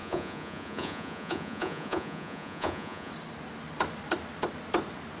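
Cleaver chopping meat on a thick wooden chopping block: about ten sharp knocks in uneven runs, with a short pause midway.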